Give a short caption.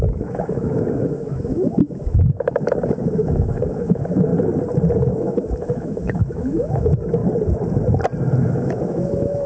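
Underwater sound in the open sea: a steady low rush of water noise with scattered clicks.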